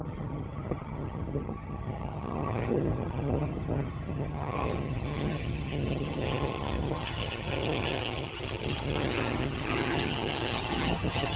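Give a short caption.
Aircraft engine noise from an SAS ATR 72 twin-turboprop passing low on approach.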